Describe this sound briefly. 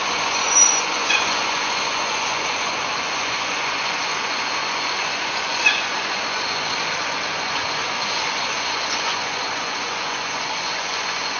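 Rear-loading garbage truck's engine running steadily.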